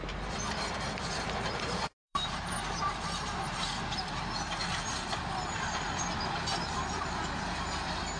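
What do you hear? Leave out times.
Komatsu D31A crawler dozer's diesel engine running steadily under load while it pushes rock fill, with the tracks clanking and rocks grinding and scraping under the blade.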